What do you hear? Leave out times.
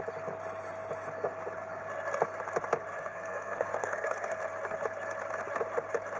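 Electric garden shredder running with a steady whine, its blades crackling and snapping as branches are fed in and chipped.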